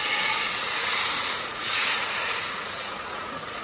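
Yellow pancake batter sizzling in a hot wok as the wok is tilted and swirled to spread it, a steady hiss that surges twice and then dies down near the end.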